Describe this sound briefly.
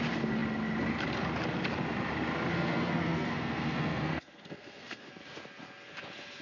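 Snowmobile engine running, heard close up from the sled itself.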